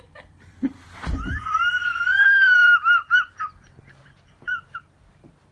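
A cat yowling: a thump about a second in, then a high, wavering cry lasting about two seconds, followed by two short squeaks.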